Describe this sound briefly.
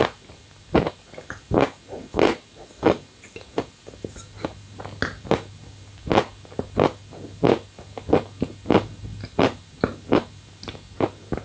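Close-miked biting and chewing of a glazed ice cream bar.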